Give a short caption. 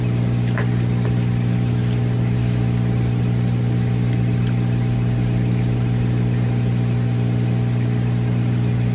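Steady low machine hum, with a handful of soft knocks and taps.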